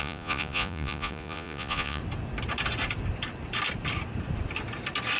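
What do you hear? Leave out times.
Irregular light metallic clicks and clinks of a hood pin's washer and nut being fitted and worked onto its threaded stud under the radiator support, some coming in quick little clusters.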